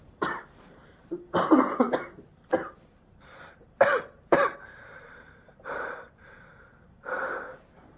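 A man coughing and gasping for breath, in a run of short, harsh bursts that thin out and weaken toward the end.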